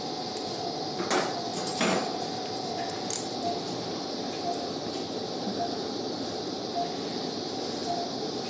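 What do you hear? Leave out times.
Stainless-steel surgical instruments (needle holder, scissors and hemostat) clicking and clinking as skin sutures are tied and trimmed.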